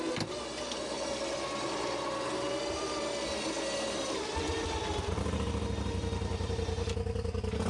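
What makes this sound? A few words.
UTV engine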